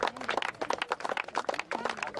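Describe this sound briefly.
Several people clapping their hands in an uneven, continuous patter, a few pairs of hands close by, with faint voices behind.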